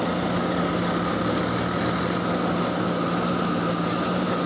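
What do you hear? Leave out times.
JCB backhoe loader's diesel engine running steadily as the backhoe digs, a constant low drone with a thin steady whine above it.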